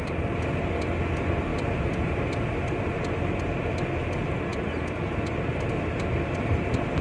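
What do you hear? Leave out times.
Steady low rumble of a car's engine and tyres on the road, heard from inside the cabin while driving.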